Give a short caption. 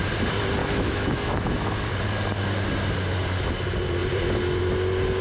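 Kawasaki Ninja ZX-10R's inline-four engine heard from the rider's seat as the bike pulls away and rides along a street.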